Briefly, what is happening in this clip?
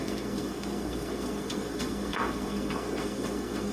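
Wooden spoon stirring ground beef browning in a frying pan: irregular scrapes and knocks of the spoon against the pan over a faint sizzle.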